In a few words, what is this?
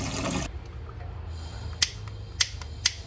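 water tap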